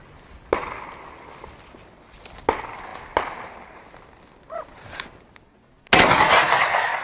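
Shotgun shots: three sharp, quieter reports from further off about a half, two and a half and three seconds in, then a loud close shot about six seconds in, from the Fabarm XLR5 Waterfowler semi-automatic shotgun fired at a thrush in flight, with a long echoing tail.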